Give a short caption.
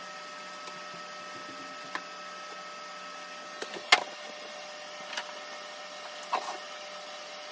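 Steady hum of a small room, with several faint clicks and taps scattered through it.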